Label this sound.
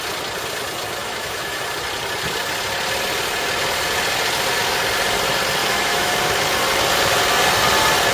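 car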